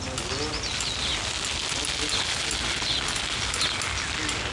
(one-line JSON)
{"title": "An den Knabenhäusern, Berlin, Germany - Riverside path, evening sounds in the gravel", "date": "2012-04-28 19:58:00", "description": "Passing walkers, joggers and cyclists on gravel", "latitude": "52.50", "longitude": "13.48", "altitude": "29", "timezone": "Europe/Berlin"}